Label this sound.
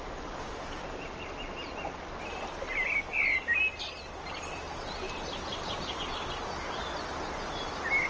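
wind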